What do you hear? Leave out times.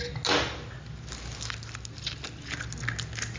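Slime being squeezed and stretched by hand: irregular sticky clicks, pops and squelches, with a few sharper snaps, over a low steady hum.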